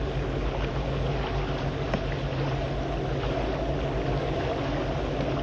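A boat's engine droning steadily, with a haze of wind and water noise over it.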